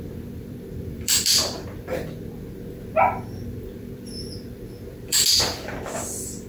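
Two sharp double clicks about four seconds apart, and a brief, short whine from the dog between them.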